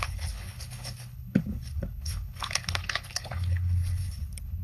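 Plastic dropper bottles of acrylic paint being handled on a desk: runs of small clicks and rattles in two bursts, with one sharper knock about one and a half seconds in, over a low steady hum.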